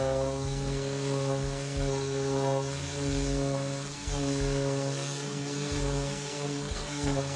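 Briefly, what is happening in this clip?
Bosch GSS 1400/A electric orbital sander running against wood with a steady motor whine.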